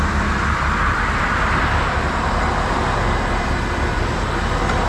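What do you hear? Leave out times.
Peterbilt 389X rotator tow truck's diesel engine running steadily, with traffic passing on the highway.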